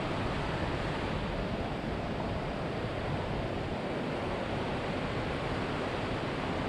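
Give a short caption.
Steady rushing noise of wind and flowing river water.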